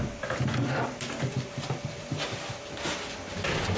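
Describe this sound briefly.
A few scattered soft knocks and bumps in a small room over a faint steady hum.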